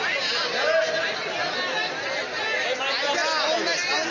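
Speech: men's voices talking, several at once.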